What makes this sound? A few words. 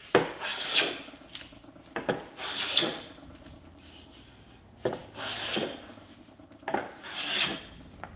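hand plane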